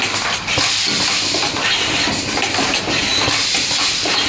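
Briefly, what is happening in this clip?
Automatic assembly machine for metal herb grinders running: a steady machine hum and hiss with frequent light metallic clicks and clatter from its moving parts and air-driven actuators.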